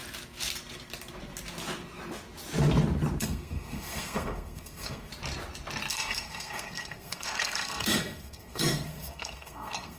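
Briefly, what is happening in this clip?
Heavy steel C-clamps being handled and tightened on a glued-up stack of wood blocks.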